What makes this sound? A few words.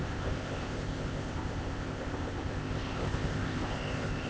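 road traffic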